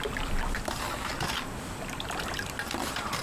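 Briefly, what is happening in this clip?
Kitchen work: irregular sharp knocks and clatter with some wet sloshing.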